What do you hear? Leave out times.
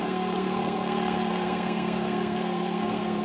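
Small motorcycle engine of a Philippine tricycle (motorcycle with sidecar) running at an even cruising pace, heard from inside the sidecar cab. Its pitch and loudness stay steady, with no gear changes or revving.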